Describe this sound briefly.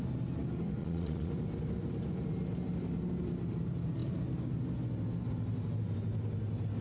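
A motor vehicle's engine running steadily, its drone shifting slowly up and down in pitch.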